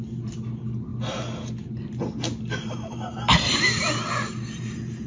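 A person's quiet, breathy exhalations, with a louder burst of breath about three seconds in, over a steady low hum.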